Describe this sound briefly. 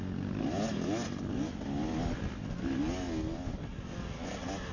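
Vehicle engine running and revving, its pitch rising and falling again and again.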